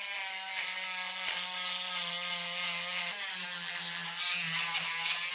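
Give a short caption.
Power tools working an old sugar grinder. First comes a long stretch of dense abrasive noise.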